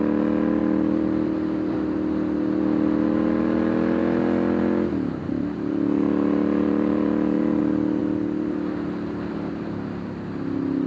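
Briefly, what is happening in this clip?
Ducati Monster 1100's air-cooled V-twin engine running under way, heard from the rider's position.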